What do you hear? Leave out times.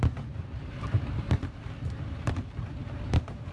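Fireworks display going off.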